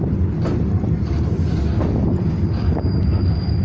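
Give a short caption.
Ride noise of a moving passenger train carriage.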